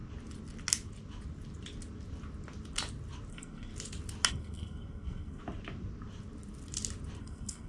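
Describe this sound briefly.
Close-miked eating: a person chewing and biting food.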